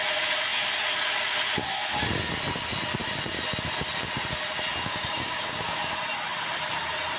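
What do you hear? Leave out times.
A large sawmill headsaw running and cutting a dry, very hard bengkirai (yellow balau) log, a steady high whine with a hiss.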